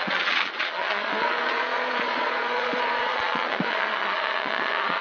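Volvo 940 Group H rally car heard from inside the cabin at speed on a gravel road: the engine runs hard with its note held fairly steady from about a second in until near four seconds, over constant gravel road noise and scattered stone clicks.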